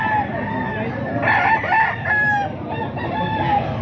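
Several gamecock roosters crowing one after another, their long held crows overlapping, with fresh crows about one and a half seconds in and again near the end.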